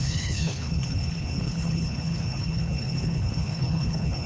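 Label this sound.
vehicle engine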